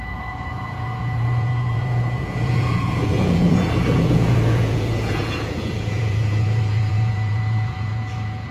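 Stadler GTW diesel multiple unit passing over a level crossing: diesel engine and rail noise swell to loudest about three and a half seconds in, then ease off. The crossing bells keep ringing as a steady high tone throughout.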